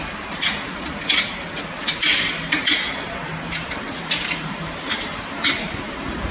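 A kitchen knife cracking and snapping through the rib bones of a large fish as its flesh is cut off the backbone: about a dozen sharp irregular cracks, a few of them louder than the rest.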